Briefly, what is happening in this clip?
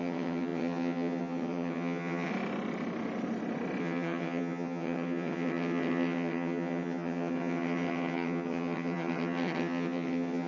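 Houseboat's engine running steadily, a constant low drone with a broad rushing hiss, heard from inside a cabin while the boat is under way.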